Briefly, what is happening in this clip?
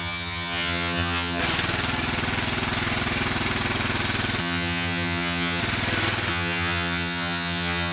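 Riding lawn mower's small engine running steadily as the mower drives across deep wood-chip mulch.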